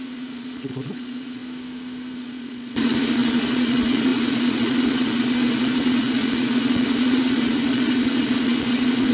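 Electric fan or blower of the heating and rework equipment running with a steady hum and one strong tone. It steps up clearly louder about three seconds in, as if switched to a higher speed.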